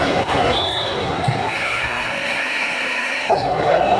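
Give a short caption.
Basketball game sounds in a large gym: a ball being dribbled on the hardwood floor and sneakers squeaking in short bursts, under continuous chatter and calls from players and spectators.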